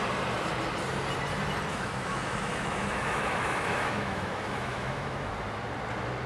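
Car driving along a city street, heard from inside: steady engine hum and road rush. The rush eases off about halfway through.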